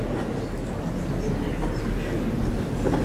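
Steady rustle and shuffle of a seated congregation settling in the pews, an even noisy murmur over a low room hum.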